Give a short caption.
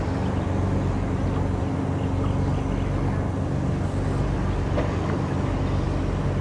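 Steady, low engine hum with a light haze of wind and water noise.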